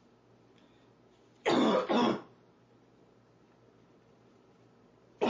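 A girl's loud barking cough: two harsh coughs in quick succession about one and a half seconds in, then a single cough near the end.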